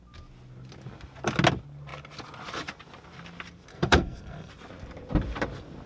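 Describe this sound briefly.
A Nissan car's door being worked as the driver climbs out: a series of clunks and knocks with rustling between.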